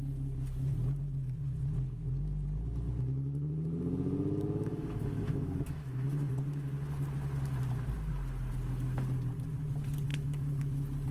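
Exhaust note of a 2014 Infiniti Q60S's 3.7-litre V6 with the muffler deleted, keeping only the stock resonator, heard close at the tailpipe while driving at low speed. The note climbs in pitch for about two seconds as the car accelerates, about three seconds in, then settles back to a steady low drone.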